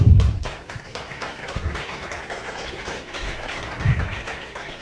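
Audience applauding steadily in a small hall, with a dull low thump at the start and another about four seconds in.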